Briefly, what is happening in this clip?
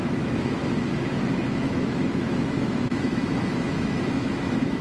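Steady low drone of fire apparatus diesel engines running at the scene, unbroken throughout, with a faint steady high whine above it.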